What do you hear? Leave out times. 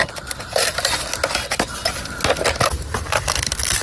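Hand saw cutting through a bamboo pole.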